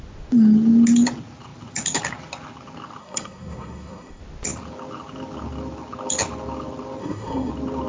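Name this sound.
computer mouse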